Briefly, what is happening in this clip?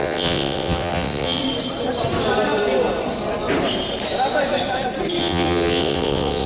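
A basketball bouncing on a hard court in a large hall during play, with many short knocks from dribbles and footfalls, under the players' indistinct shouts and calls.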